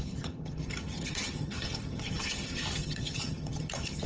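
Glossy photocards and paper album inserts being handled and sorted by hand: soft rustling with a few light clicks of card edges, the sharpest a little over a second in.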